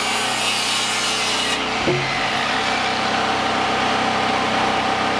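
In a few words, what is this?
circular saw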